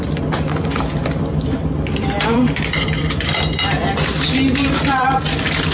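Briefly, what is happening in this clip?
Frequent light clicks and knocks from handling a plastic food container of ground-meat filling on a kitchen counter, over a steady low hum.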